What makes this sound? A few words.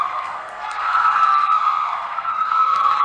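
wailing tone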